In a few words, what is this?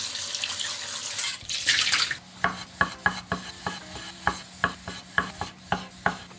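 knife chopping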